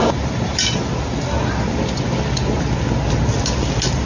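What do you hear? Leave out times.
Kitchen cooking noise from a wok of crab broth on a gas burner.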